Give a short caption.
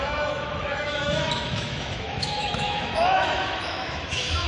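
Indoor volleyball rally in a large echoing gym: the ball struck with sharp smacks on serves, sets and hits, sneakers squeaking on the hardwood court, and players and spectators shouting and calling throughout.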